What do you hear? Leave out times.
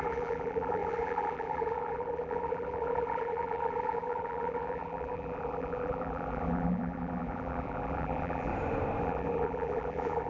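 Kelana Jaya Line LRT train running at speed through a tunnel: a steady two-tone hum over wheel and rail rumble.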